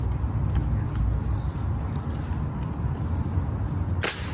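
A single sharp crack from a .22-calibre air rifle shot near the end, over night insects trilling in a steady high tone.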